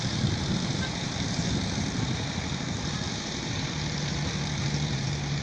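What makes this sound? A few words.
road traffic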